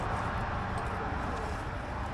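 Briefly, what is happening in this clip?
Climbing gear clinking and carabiners clicking while quickdraws are clipped, with a handful of sharp clicks, over steady rustling of a nylon jacket close to the camera.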